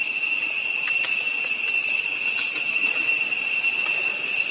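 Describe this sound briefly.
Forest insects calling.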